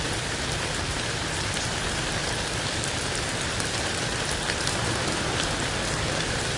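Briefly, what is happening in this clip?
Steady rain falling through a tree canopy onto leaves, wet ground and a puddle, with single drops ticking sharply here and there.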